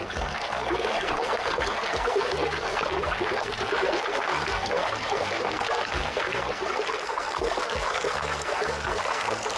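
Shallow stream babbling and splashing over rocks, close to the microphone: a steady, dense rush of water full of small splashes.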